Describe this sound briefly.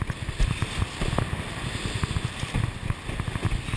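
Windsurf board planing over choppy water: a steady rush of water and wind buffeting the mic, with frequent sharp slaps and knocks as the board's hull hits the chop.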